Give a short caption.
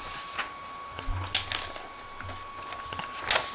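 Paper and camera handling noise: a worksheet being shifted on a desk, with several sharp clicks and knocks.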